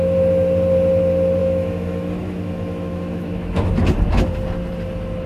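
Komatsu PC210 excavator's six-cylinder diesel engine running steadily with a constant hum, and a short clatter of knocks about three and a half seconds in.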